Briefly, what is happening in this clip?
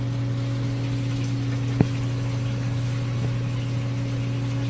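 Steady hum of reef aquarium pumps with water running, unchanging throughout.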